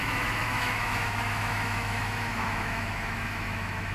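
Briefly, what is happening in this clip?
Diesel engines of heavily laden trucks running as they drive up onto a ferry's loading ramp: a steady low drone that shifts pitch a couple of times.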